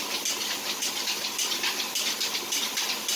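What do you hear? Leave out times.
Motor-driven grain mill running while grinding maize into flour.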